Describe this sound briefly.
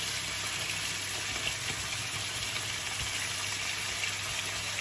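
Pork ribs frying in hot oil in a nonstick pan: a steady, dense sizzle and crackle.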